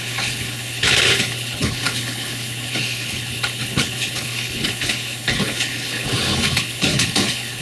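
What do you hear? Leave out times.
Red fox cub moving about on a wooden slatted patio bench.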